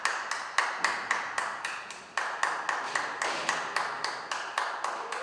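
Sharp percussion strikes from a brass band's drummer keeping a steady beat, about four a second, each one echoing in a large reverberant church.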